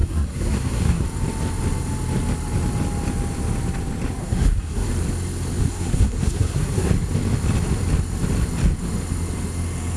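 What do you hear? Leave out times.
Touring motorcycle riding at road speed: wind buffeting on the bike-mounted camera's microphone over a steady engine hum and tyre noise, with no gear changes or revving.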